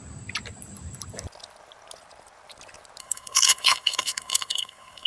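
Mostly near silence with a few faint clicks, then about three seconds in two short, sharp scraping crunches close to the microphone, followed by a few light ticks: handling noise as the camera is moved over a wooden deck.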